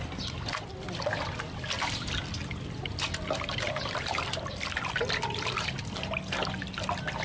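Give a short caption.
Water sloshing and splashing in a metal basin as hands swish and squeeze wakame seaweed to rinse it, with many short splashes and drips.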